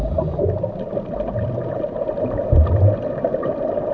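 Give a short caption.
Continuous gurgling, bubbling water heard as if underwater, with irregular low rumbles coming and going.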